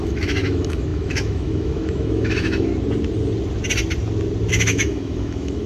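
A bird calling in short repeated notes, about six calls spaced unevenly, over a steady low rumble.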